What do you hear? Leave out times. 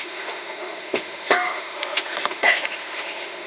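Fingers mixing rice on a stainless steel plate held in the lap: scattered short clinks and scrapes of the metal plate, irregular and unhurried.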